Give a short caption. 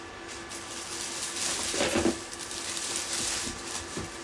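Rustling and handling of clothes and packed items in an open suitcase, with a few short knocks and crinkles.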